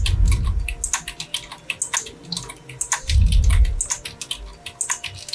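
Computer keyboard and mouse clicking: a string of quick, separate clicks as keys and mouse buttons are pressed. Twice, a low muffled rumble about a second long, louder than the clicks.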